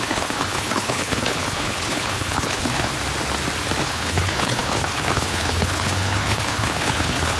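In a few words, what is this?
rain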